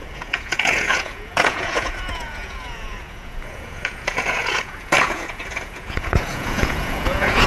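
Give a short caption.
Skateboard wheels rolling on stone pavement, broken by several sharp clacks of the board popping and landing.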